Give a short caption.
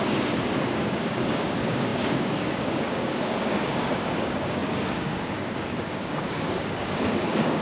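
Seawater surging and washing over shoreline rocks, a steady hiss of surf with gentle swells.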